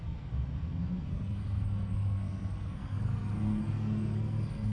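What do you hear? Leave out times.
Steady low rumble of street traffic.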